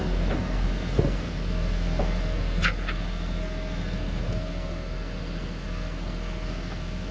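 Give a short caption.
Komatsu hydraulic excavator's diesel engine running steadily.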